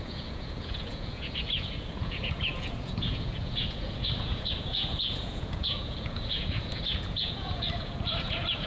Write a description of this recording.
in the Park, Birdsong In the distance the sound of playing basketball